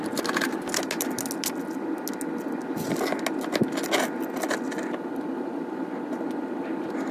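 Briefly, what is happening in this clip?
Small metal parts of a model locomotive's chassis and motor clicking and scraping as they are handled and fitted back together by hand: a few light clicks.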